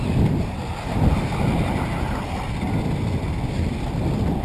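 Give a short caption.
Wind buffeting the microphone, with the faint rising whine of electric 1/8-scale RC off-road buggies racing on the dirt track.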